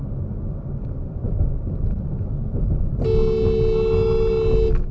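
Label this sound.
car horn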